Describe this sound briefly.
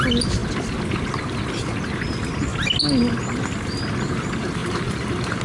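Outdoor ambience: a steady trickle of running water with scattered high bird chirps. A few short squeaky calls break through.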